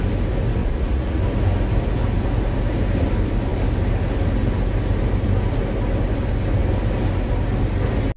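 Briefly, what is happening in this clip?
Gleaner combine running steadily under load while harvesting corn, heard from inside the cab: a constant low engine and machinery hum.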